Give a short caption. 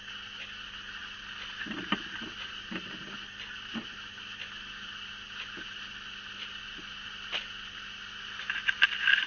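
Small electric gear drive of a homemade plastic solar tracker running with a steady whir.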